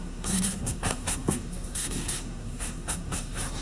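Marker pen writing on a paper flip chart: a run of faint, short strokes as a word is written out in capital letters.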